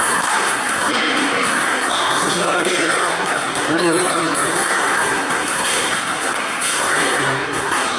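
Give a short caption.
Table tennis ball being hit back and forth, sharp clicks of the ball on the rubber paddles and bouncing on the table, repeated through rallies, with men's voices talking in the background.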